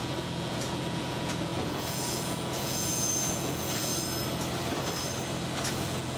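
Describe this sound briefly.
Diesel railcar running steadily, its engine a constant low drone, with scattered clicks from the wheels over the rails.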